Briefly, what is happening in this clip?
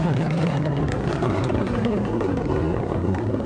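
Rocket engines of the Atlas V carrying the Starliner capsule during ascent.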